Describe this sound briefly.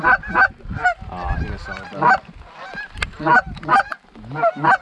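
Geese honking in quick, overlapping series.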